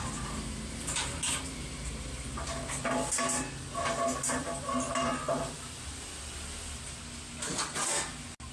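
Kitchen clatter: a few sharp knocks and ringing clinks of dishes and utensils being handled, over a low steady background rumble.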